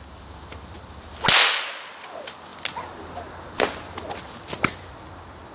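Bullwhip cracking: one loud crack with a fading tail, then three sharper, quieter cracks about a second apart. Each crack is the tip of the whip breaking the sound barrier.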